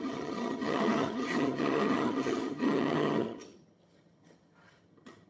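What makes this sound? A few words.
hand saw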